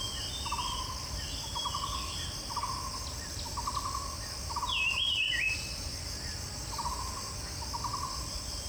Pasture Yen Family, 埔里鎮桃米里 - Birds singing
Birds singing
Zoom H2n MS+XY
Puli Township, 水上巷28號, 28 April 2016, 07:38